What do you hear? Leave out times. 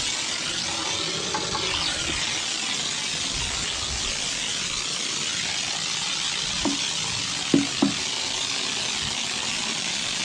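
Pressure washer spraying steadily with a loud hiss.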